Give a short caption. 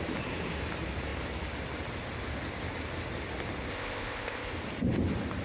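Steady heavy rain falling on floodwater and foliage.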